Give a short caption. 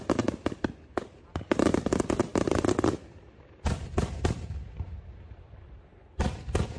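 Daytime aerial fireworks shells bursting overhead.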